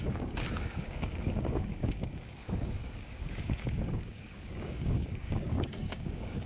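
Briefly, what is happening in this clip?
Wind buffeting the microphone of a camera on a mountain bike descending a dirt downhill trail, with the bike rattling and knocking over rough ground.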